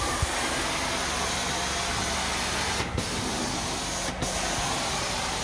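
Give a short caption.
Carpet steam-cleaning (hot-water extraction) wand working a carpet: a steady loud hiss of spray and vacuum suction over a low steady hum, dropping out briefly many times between strokes.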